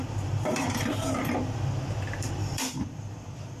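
A few sharp clinks and knocks of a cooking pot being handled on a stainless-steel cooktop. The loudest comes right at the start and another near the end.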